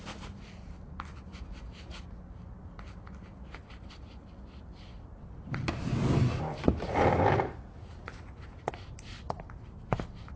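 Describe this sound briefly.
Pencil writing on paper.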